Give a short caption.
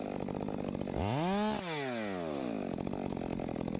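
Stihl two-stroke chainsaw bucking oak logs: held at full throttle through long cuts.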